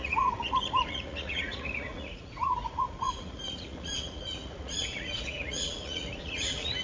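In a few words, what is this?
dove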